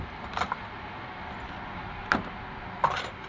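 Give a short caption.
Camp-stove gear being handled and set down on a truck's bed-liner tailgate.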